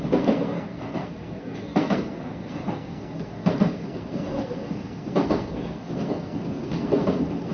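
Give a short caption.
Kintetsu Ikoma Line electric train running between stations, heard inside the cab.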